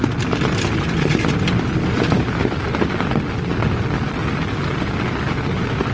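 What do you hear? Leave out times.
Rain pattering on tent fabric.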